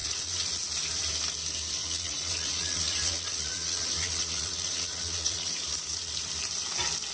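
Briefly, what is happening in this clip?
Steak sizzling in hot oil in a frying pan on an induction cooktop: a steady hiss, with a low hum underneath.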